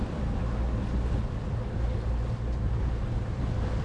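The boat's outboard engine running steadily under way, with wind buffeting the microphone and water washing along the hull.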